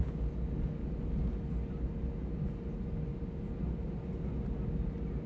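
Cabin noise inside an Airbus A320 taxiing: a steady low rumble from the engines and wheels, with a faint steady hum.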